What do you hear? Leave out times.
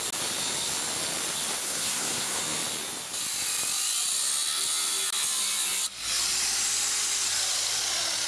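Electric angle grinders surface-grinding steel hull plate along a welded butt-joint seam, grinding down the tack welds to clean steel before welding. Steady grinding.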